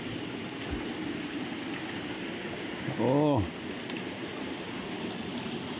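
Steady rushing noise like running water. About halfway through, one short voiced call rises and falls in pitch and is the loudest sound.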